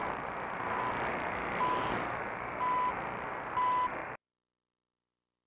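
CHU shortwave time-signal broadcast heard through radio static hiss. A longer beep marks the start of the minute, then a short beep comes once each second, four times. The sound cuts off suddenly about four seconds in, leaving silence.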